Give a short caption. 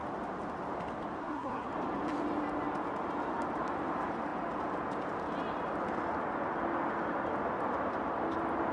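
Indistinct voices over a steady background noise.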